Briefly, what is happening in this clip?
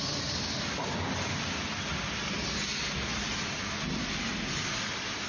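Fiber laser cutting machine's exchange table running, its pallets moving along their rails with a steady hiss.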